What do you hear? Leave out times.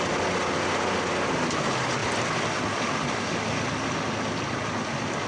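Outboard motor running at low speed as the boat moves slowly.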